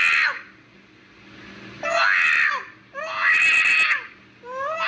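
A cat yowling loudly: four drawn-out, wailing cries with short gaps between them, each dropping in pitch at its end.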